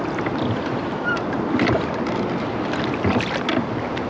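Oars rowing a small boat: water swishing along the blades and hull, with a sharp knock about two seconds in and a few lighter clicks a little later.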